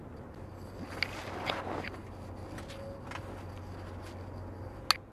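Heavy truck's diesel engine idling as a low steady hum that fades out about four and a half seconds in, with scattered knocks and scuffs of handling and one sharp click near the end.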